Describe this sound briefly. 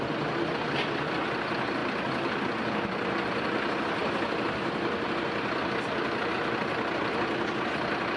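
Fire truck's diesel engine running steadily, a loud, even rumble and hiss, most likely the engine of the Magirus turntable ladder.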